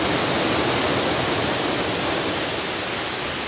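Water rushing out of the Atatürk Dam's outlet gates into churning white water, a steady rushing that eases slightly near the end.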